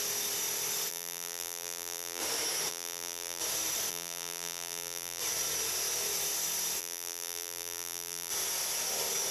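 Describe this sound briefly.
Small electric radio-controlled model helicopters flying: a steady high-pitched electric motor whine over a lower, wavering rotor hum.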